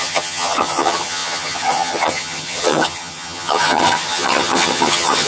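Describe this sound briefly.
Scattered knocks and taps of footsteps on wooden planks.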